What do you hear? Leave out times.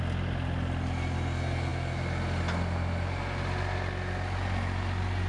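Komatsu WA20-2E compact wheel loader's 1,200 cc three-cylinder diesel (3D78AE) running steadily as the machine drives and works its bucket.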